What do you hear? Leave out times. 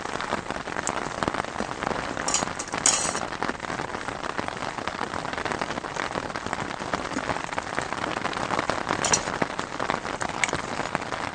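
Steady heavy rain drumming on a tent's fabric, heard from inside the tent. A few light clicks of a fork against the bowl stand out now and then as noodles are mixed.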